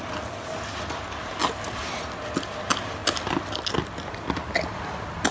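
A Great Pyrenees dog chewing at a snack with its mouth open and drooling, making irregular crunches and mouth clicks.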